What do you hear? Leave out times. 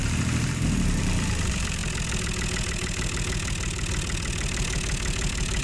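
Engine running steadily with a fast, even firing rhythm.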